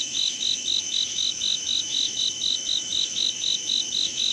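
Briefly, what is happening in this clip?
Night insect chorus: a loud call pulsing fast and evenly, over steady high-pitched trilling.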